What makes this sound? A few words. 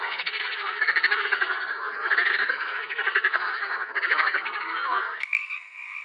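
frog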